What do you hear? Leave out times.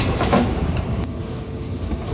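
An excavator demolishing a small brick building: its diesel engine runs under the crunching, cracking and scraping of timber, roofing and brick debris.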